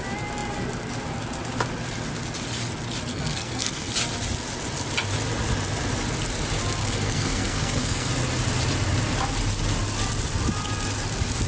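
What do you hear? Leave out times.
Hotteok frying in oil on a griddle: a steady sizzle with a few sharp clicks scattered through it.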